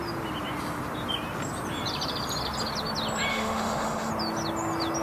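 Outdoor evening ambience: small birds chirping and twittering over a steady background hiss, with a busy run of quick chirps in the middle.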